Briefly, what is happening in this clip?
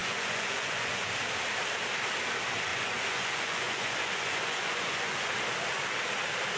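Falling water from an ornamental waterfall, a curtain of streams splashing into a pond, making a loud, steady rush.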